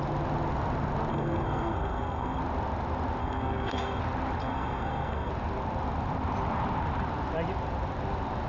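A golf club striking a ball off the tee once, a single sharp crack about three and a half seconds in, over steady outdoor background noise.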